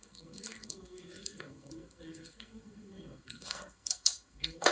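Poodle faintly chewing and gnawing on a dental chew held in a hand, soft scattered clicks of teeth on the chew, with a few louder clicks near the end.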